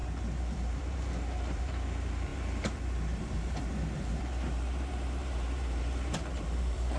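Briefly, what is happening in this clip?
John Deere backhoe loader's diesel engine running steadily.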